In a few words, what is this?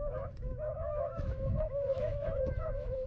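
beagle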